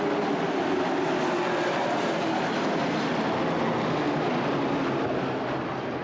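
Several dirt-track race trucks' engines running together as a pack: a loud, steady drone of overlapping engine notes that shift in pitch.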